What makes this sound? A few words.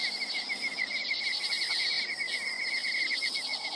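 stream and insects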